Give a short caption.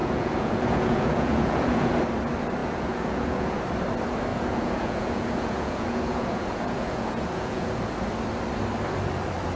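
Kuala Lumpur Monorail train running along its concrete guideway beam on rubber tyres.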